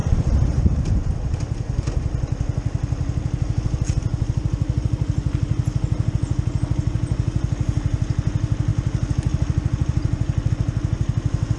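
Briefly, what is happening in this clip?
Keeway Superlight 125 motorcycle engine idling steadily.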